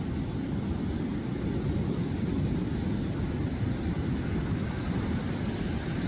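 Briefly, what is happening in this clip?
Storm surf breaking on a beach.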